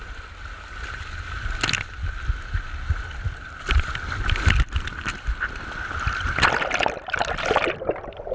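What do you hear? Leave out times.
Foam mat sliding down a water-slide flume: rushing water with a steady hiss and frequent sharp knocks as the mat bumps along the slide.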